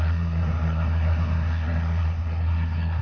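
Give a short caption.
Small 4x4's engine running, a steady low hum, while the Suzuki Jimny sits stuck in deep snow on a winch line.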